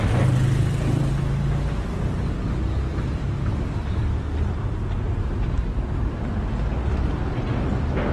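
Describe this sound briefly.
Street traffic: several vehicles pass one after another over a steady background of road noise.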